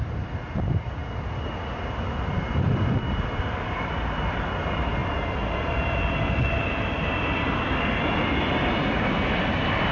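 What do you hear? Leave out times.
Jet airliner passing close by.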